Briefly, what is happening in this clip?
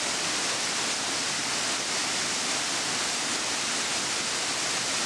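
Waterfall water pouring and splashing over rocks at close range: a loud, steady rush with no breaks.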